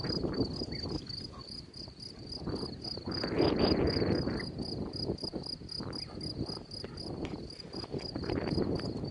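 An insect in the grass chirping in a steady high-pitched pulse, about five chirps a second, over wind rumbling on the microphone that swells loudest about three and a half seconds in.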